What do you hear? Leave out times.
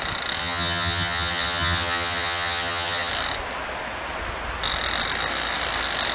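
Fly reel's click-and-pawl ratchet buzzing while a hooked salmon is played on a two-handed rod.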